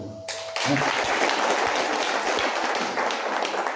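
Audience applauding: many people clapping, starting about half a second in and holding steady.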